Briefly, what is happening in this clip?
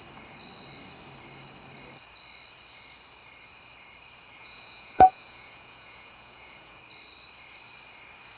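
Crickets chirping steadily in a high, even drone.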